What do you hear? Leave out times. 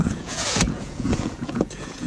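Close handling noise: a canvas backpack and gear being rummaged through and lifted, fabric rustling and bumping with irregular knocks, with wind buffeting the microphone.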